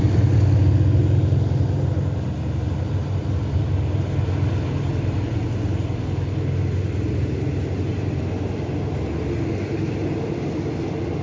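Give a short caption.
Diesel-electric locomotive GEA 4547 drawing closer with its engine running in a deep drone.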